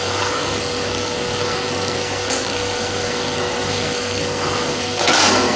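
A faint steady hum, then about five seconds in a brief mechanical noise as a disc player's motorised tray slides open with a disc on it.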